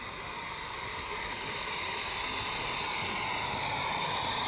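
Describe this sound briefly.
Miniature train running past on its track.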